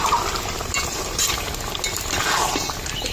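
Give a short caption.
A metal spatula stirring and scraping chicken and carrots in an iron kadai, with a low sizzle of frying and occasional sharp clicks.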